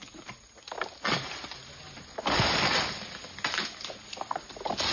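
Egrek palm-harvesting sickle on a long pole cutting at an oil palm frond high in the crown: a few sharp cracks, and about two and a half seconds in a loud rustle of palm leaves lasting under a second.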